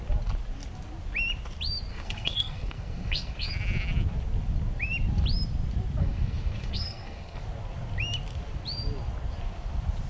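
Shepherd's whistle commands to a working sheepdog driving sheep: a run of short, high whistles, each rising sharply and holding briefly at the top, repeated every second or so. Low wind rumble on the microphone underneath.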